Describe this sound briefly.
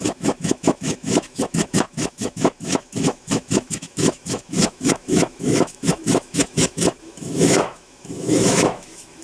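Kitchen knife cutting through a frozen head of white cabbage on a plastic cutting board.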